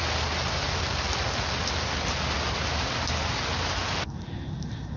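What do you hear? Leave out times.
Heavy downpour of rain, a steady dense hiss with scattered sharp drop ticks.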